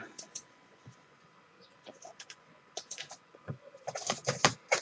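Typing on a computer keyboard: faint, scattered keystrokes, then a quick run of clicks about four seconds in.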